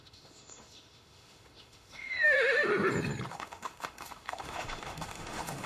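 A horse whinnies about one and a half seconds in, one loud call falling in pitch over about a second. After it comes the clopping of several horses' hooves, an uneven run of strikes.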